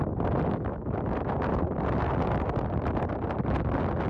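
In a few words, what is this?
wind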